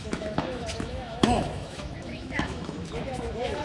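Tennis ball struck by rackets and bouncing on a hard court: a series of sharp pops, the loudest about one and a half seconds in, over distant voices.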